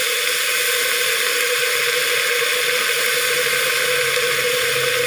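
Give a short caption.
Chaya (Mexican tree spinach) greens sizzling in hot oil in a wok. A loud, steady hiss that does not change.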